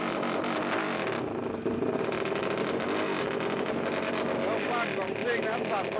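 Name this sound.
motorcycle engine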